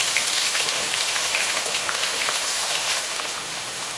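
Raw potato cubes deep-frying in hot oil in a kadai: a dense sizzle full of small pops, easing slightly in loudness as the batch settles.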